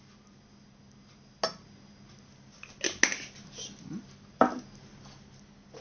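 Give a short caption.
Glass jam jar and its lid clinking and knocking against a ceramic saucer as the jar is handled and closed: a few separate clicks.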